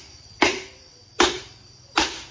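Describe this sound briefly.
Knife chopping on a cutting board.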